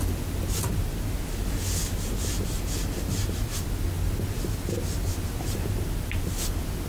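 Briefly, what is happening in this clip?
Makeup brush bristles brushed and rubbed close against the microphone in soft, scattered strokes, over a steady low hum.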